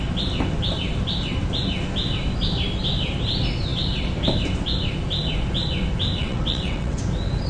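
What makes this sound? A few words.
bird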